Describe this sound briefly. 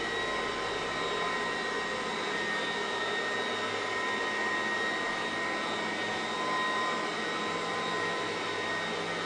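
1987 Kirby Heritage II upright vacuum cleaner running steadily while it is pushed across carpet: an even rush of air with a steady high motor and fan whine.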